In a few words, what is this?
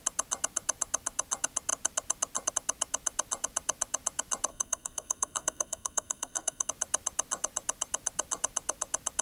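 watch movement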